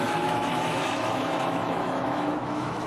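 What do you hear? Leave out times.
Motorcycle and car engines running in street traffic, the engine tones rising and falling over a steady hiss.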